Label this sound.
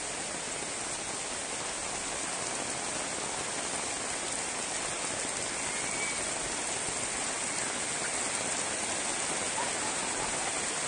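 rain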